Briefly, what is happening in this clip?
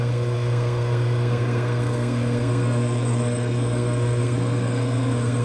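Metal lathe switched on and running steadily with a loud motor and gear hum, making a slow cutting pass about forty thousandths deep in a steel workpiece.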